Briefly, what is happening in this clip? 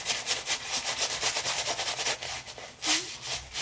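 Shaving brush scrubbing shaving-soap lather onto a bearded face: a run of quick, soft rubbing strokes.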